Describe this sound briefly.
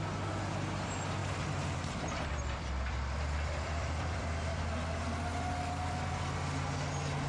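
Caterpillar D7G crawler bulldozer's diesel engine running hard under load while pushing rock.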